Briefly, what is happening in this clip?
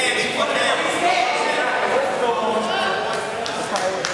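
People's voices talking in a large gymnasium, echoing in the hall.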